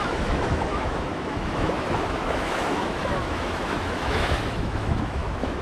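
Sea surf washing on a beach, with wind buffeting the microphone in a low rumble.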